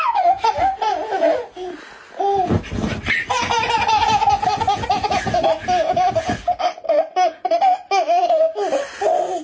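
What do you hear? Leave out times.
Toddler laughing hard in long, loud bouts of belly laughter.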